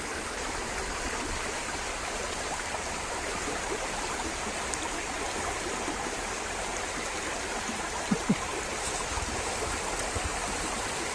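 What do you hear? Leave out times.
Shallow creek water running steadily over stones.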